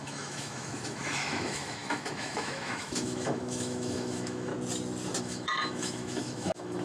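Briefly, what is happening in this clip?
Metal clinking and clanking from loose iron weight plates knocking on a barbell as it is bench-pressed.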